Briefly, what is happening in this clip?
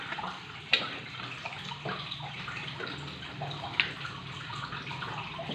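Chicken pieces cooking in spice paste in an aluminium wok, a steady sizzle, with a few sharp clinks and knocks as the pieces are turned and a ladle strikes the wok.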